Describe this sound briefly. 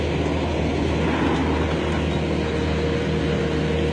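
A single-drum road roller's diesel engine running steadily as the roller drives up. It grows gradually louder as it comes closer.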